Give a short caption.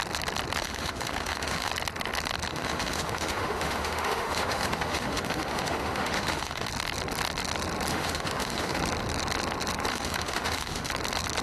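Steady wind rush on the microphone and tyre noise from a road bike riding at speed on asphalt, with a constant fine rattle throughout.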